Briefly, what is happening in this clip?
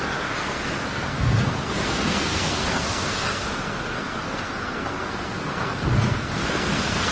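Ship in a storm at sea: continuous wind and sea noise.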